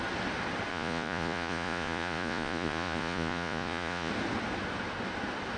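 A car driving at a steady speed: even rumble of tyres on the road.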